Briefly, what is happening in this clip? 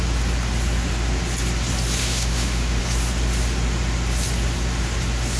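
Paper pages of a junk journal being turned and handled: scattered faint rustles and soft clicks over a steady low background hum.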